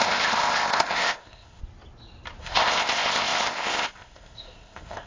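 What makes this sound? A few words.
impact driver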